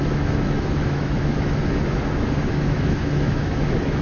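Bajaj 125cc single-cylinder motorcycle engine held at high revs, around 9,000 rpm in fifth gear under full throttle, a steady drone over rushing wind and road noise.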